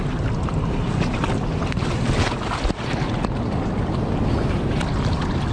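Fast, shallow river water rushing and splashing close to the microphone around a steelhead held in the current, with a few small clicks and knocks from handling.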